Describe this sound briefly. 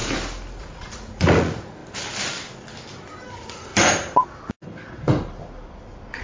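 Plastic wrapping and cardboard rustling, with a few knocks, as office-chair parts are handled and pulled from their box, in several short bursts.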